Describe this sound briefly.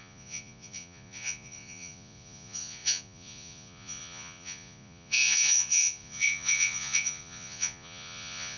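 Stainless steel torch tubes clinking together and being set down on a countertop.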